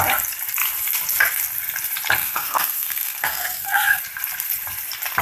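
Sliced onions and cumin seeds sizzling in hot cooking oil in a metal pan, stirred with a spoon that scrapes the pan in short, irregular strokes. The onions are being sautéed to a light pink.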